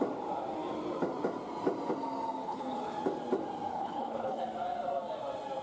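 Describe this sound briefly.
Keikyu electric commuter train running.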